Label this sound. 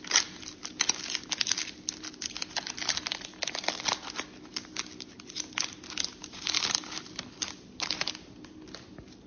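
card pack wrapper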